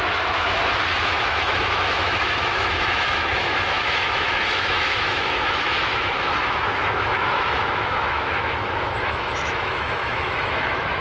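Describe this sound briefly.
Boeing 737-400 airliner arriving, its jet engines' noise over a steady low rumble.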